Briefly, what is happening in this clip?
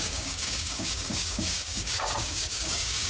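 Hand scrubbing of a white gas stovetop.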